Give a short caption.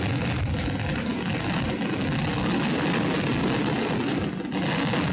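Closing barrage of a fireworks display: a dense, continuous mass of shell bursts and bangs.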